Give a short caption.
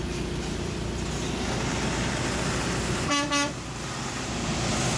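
Semi-truck diesel engines running as tractor-trailers pull out past at close range.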